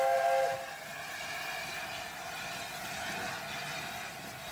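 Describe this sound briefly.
LNER A4 Pacific steam locomotive 60009 moving slowly past with a steady hiss of steam.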